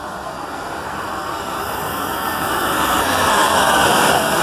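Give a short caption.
Amtrak passenger train led by an ACS-64 electric locomotive passing at speed.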